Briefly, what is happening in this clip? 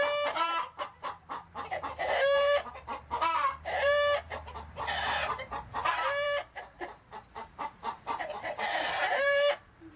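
Chickens calling loudly in a rapid string of short calls, several overlapping at once.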